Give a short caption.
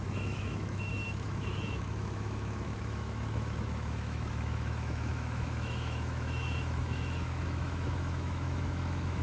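Swaraj 963 4WD tractor's diesel engine running steadily under way, heard close up from the driver's seat.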